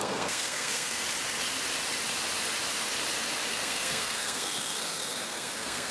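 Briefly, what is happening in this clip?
Steady sizzling hiss of hot oil frying food, with a few light clicks and clinks.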